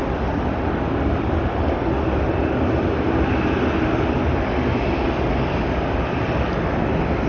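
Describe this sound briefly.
The twin CFM56-3 turbofan engines of a Boeing 737-400 airliner at climb thrust just after takeoff, a steady jet rumble as it climbs away.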